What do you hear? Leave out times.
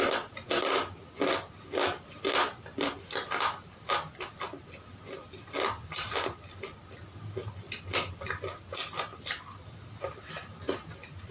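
Close-up crunching as a person bites and chews hard white sticks.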